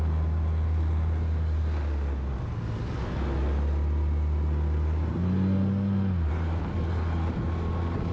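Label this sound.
boat engine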